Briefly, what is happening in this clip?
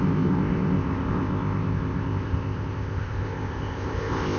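Steady low rumble of diesel freight locomotives running.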